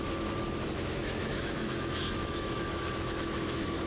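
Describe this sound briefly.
Go-kart engine heard from the driver's seat, its pitch climbing on the straights and dropping into the corners as the kart laps the track.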